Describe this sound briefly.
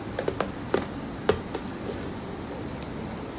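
Scattered light clicks and taps from a dog and a rubber ball moving on a concrete floor.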